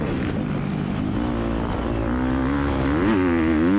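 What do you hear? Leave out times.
Motocross dirt bike engine under hard riding, its pitch climbing and dropping over and over as the rider accelerates, shifts and backs off around the track, heard close up from the bike.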